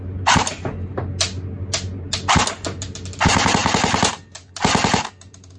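An M4-style AEG airsoft rifle fires 0.23 g plastic BBs at a glass jar. A few scattered single shots come first, then three rapid full-auto bursts; the longest, about a second, is near the middle.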